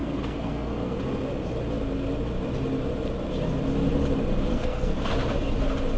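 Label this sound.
bus engine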